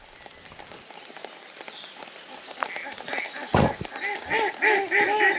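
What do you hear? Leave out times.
Ducks quacking in long runs of rapid calls, over a faint patter of rain on the pond, with a few sharp knocks.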